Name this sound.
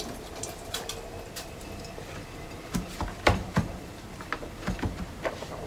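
water tap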